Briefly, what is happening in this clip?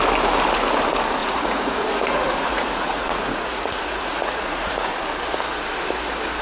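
Rain falling on a wet cobbled street, mixed with the engines of vehicles running and moving on the wet road, with scattered light clicks.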